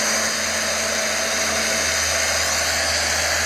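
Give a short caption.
A machine running steadily with a strong hiss and a low hum, unchanging in pitch.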